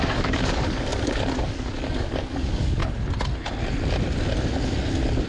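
Mountain bike rolling fast down loose, dusty singletrack: a steady rush of tyres on dirt and the bike rattling, with a few sharp clicks a little past halfway.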